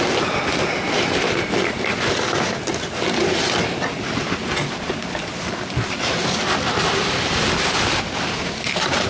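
Packing material rustling and crinkling as hands dig through a cardboard shipping box: a plastic bag, paper towels and newspaper being handled, with many small irregular crackles and scrapes.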